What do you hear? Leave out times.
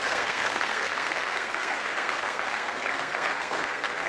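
An audience applauding.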